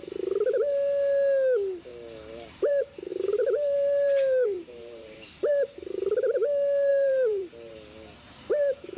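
Caged Barbary dove cooing over and over, about one phrase every three seconds. Each phrase has a short note and a rolling swell, then a long held coo that drops off at the end, followed by a short wavering tail.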